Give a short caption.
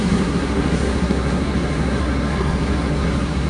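A steady engine hum of even, unchanging pitch.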